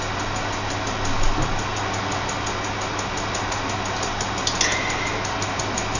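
Flour being sifted through a metal mesh sieve, shaken steadily with a soft rhythmic rasp of about six strokes a second. A dull thump about a second in, and a short high squeak near the end.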